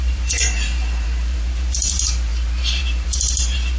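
Computer mouse button clicks: a single click about half a second in, then quick groups of clicks around two seconds and three and a half seconds in, double-clicks opening folders in a file browser.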